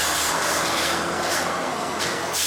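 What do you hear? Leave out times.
Firewood processor's large circular saw cutting through redgum hardwood logs, again and again.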